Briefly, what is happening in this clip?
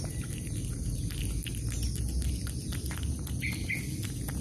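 A cat chewing and licking at a fried milkfish.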